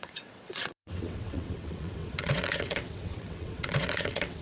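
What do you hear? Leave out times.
Clear slime packed with white foam beads squished by hand, crackling with quick clicks and pops.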